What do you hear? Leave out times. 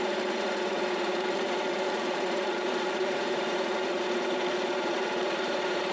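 Metal lathe turning a metal bushing blank, the spindle and gearing running with a steady whine as the tool takes a cut along the outside.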